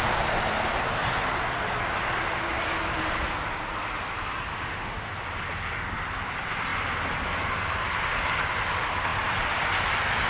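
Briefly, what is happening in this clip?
Steady freeway traffic on Highway 15.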